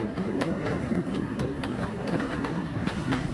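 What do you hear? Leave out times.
Freight train wagons rolling past at close range: a steady rumble with the wheels clacking over the rail joints.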